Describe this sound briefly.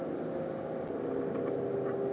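Walk-in freezer's evaporator fan unit running: a steady hum with a constant tone.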